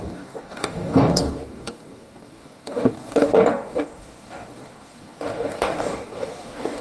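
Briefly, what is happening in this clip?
Metal clinks, knocks and scraping of internal circlip pliers working a circlip in a bearing housing of a metal gearbox casing, in several separate bouts with short pauses.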